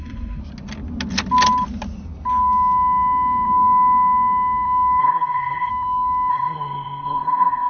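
Keys rattling and clicking in the ignition of a Dodge Ram 3500, then a short beep about one and a half seconds in, followed by the dashboard warning chime as the ignition is switched on: one steady high tone that pulses roughly once a second, with the engine not yet running.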